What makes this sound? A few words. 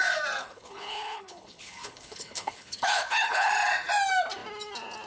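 rooster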